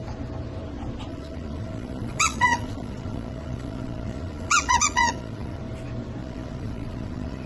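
Squeaker in a plush dog toy squeaked by a puppy's bite: two short squeaks about two seconds in, then four quick squeaks a couple of seconds later.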